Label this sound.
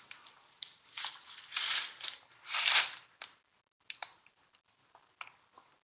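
rustling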